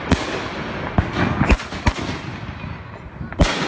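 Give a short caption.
Consumer aerial firework cakes firing a finale barrage.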